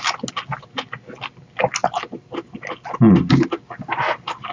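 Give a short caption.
A person chewing a mouthful of gochujang beef with cauliflower and other vegetables close to the microphone: soft, irregular crunching and wet mouth clicks.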